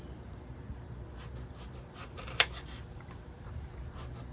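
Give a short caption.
A small paring knife slicing a cucumber into rounds on a plastic cutting board.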